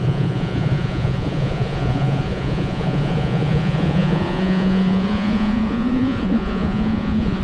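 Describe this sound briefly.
2002 Suzuki GSX-R1000 K2's inline-four engine under way on the road.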